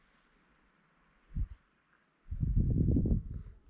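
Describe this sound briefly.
Footsteps on a stone mountain path, a few scattered taps and scuffs.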